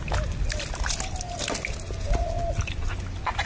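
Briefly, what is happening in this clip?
Hands sloshing and groping through muddy water in a small hole, with repeated sharp splashes and wet squelches, and a blade scraping through the wet mud. Short wavering animal calls recur faintly in the background.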